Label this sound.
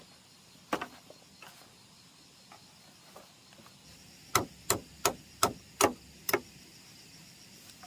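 chopping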